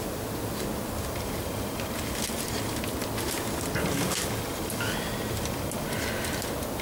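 Excess vellum being trimmed by hand from around a banjo head: small scrapes and scattered sharp clicks, the loudest click about four seconds in, over a steady low room hum.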